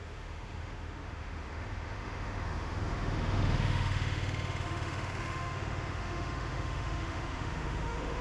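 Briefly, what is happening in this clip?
Road vehicles driving past one after another.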